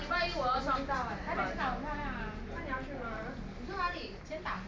Da'an District, Taipei - chatting
A group of students chatting, Sony PCM D50 + Soundman OKM II
台北市 (Taipei City), 中華民國, May 2013